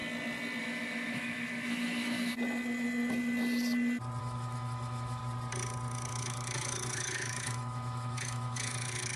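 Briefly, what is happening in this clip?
Wood lathe running with a steady hum while a turning gouge cuts a spinning wooden blank, the hiss of the cut coming and going.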